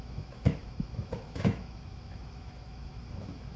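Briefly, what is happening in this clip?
Golden retriever biting, clawing and tearing at a cardboard box.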